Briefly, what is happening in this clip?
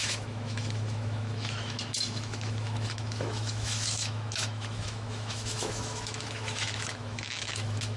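Hand-drill spindle spun between the palms in a notch of a fireboard, making rapid, even rubbing strokes to grind out an ember for a friction fire.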